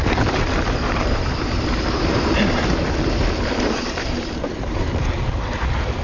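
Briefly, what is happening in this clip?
Mountain bike descending a rough dirt trail at speed: wind rushing over the helmet or chest camera's microphone, with tyre noise and many small knocks and rattles from the bike over the bumps.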